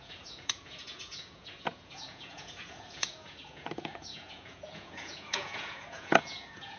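Small scissors snipping the stems of a turtle vine plant: about six short, sharp snips, roughly a second apart.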